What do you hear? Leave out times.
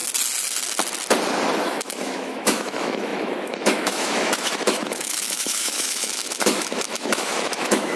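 Ajad Night Queen 30-shot multishot firework cake firing.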